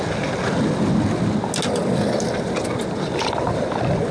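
Surf breaking and washing over shore rocks, a steady low rush with wind on the microphone, broken by a few short clicks about two and three and a half seconds in.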